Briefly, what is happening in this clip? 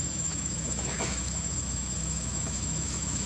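Insects droning, a continuous high-pitched whine that holds steady throughout, over a low hum and a few faint clicks.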